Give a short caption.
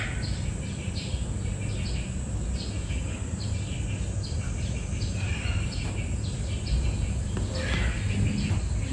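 Small birds chirping over steady outdoor background noise.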